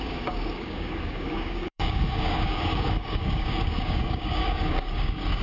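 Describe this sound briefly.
Wind rushing over the microphone of a camera riding along with a group of road cyclists, mixed with road and traffic noise.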